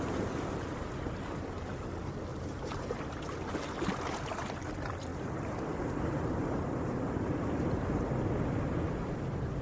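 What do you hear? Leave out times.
Ocean surf on a beach.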